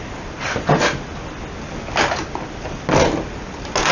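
Four short knocks and clatters of a TV's LCD panel and its frame being handled as the panel is lifted out of the set. The loudest cluster comes near the end.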